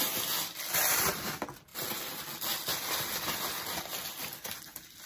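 Gift packaging rustling and crinkling as it is handled, in several stretches of noisy rustle with short gaps.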